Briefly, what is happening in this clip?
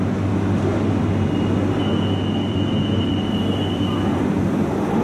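London Underground train on the far platform pulling away, with a steady low rumble.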